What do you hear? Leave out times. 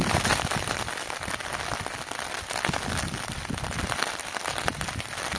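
Steady rain falling, an even hiss throughout.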